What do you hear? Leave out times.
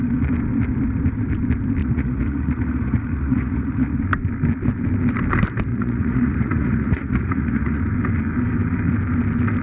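Steady rush of wind on a bicycle-mounted camera, with the rumble of road-bike tyres on pavement.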